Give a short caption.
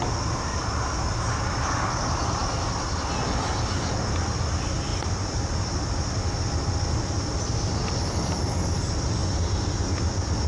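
Steady high-pitched insect chorus of summer outdoors.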